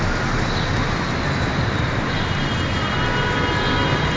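Steady low rumble of city background noise, with faint thin high tones joining about halfway through.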